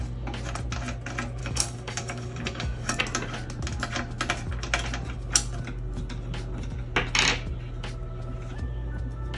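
Small metal fittings being unscrewed from a tumbler heat press and set down on a stone counter: a run of light metallic clicks and taps, with a few sharper clinks.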